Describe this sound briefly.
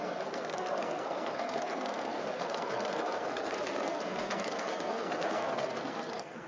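Gauge 1 model train coaches running past on garden railway track: a steady rumble of wheels on rails with many fine ticks over the rail joints. It grows louder as the train nears.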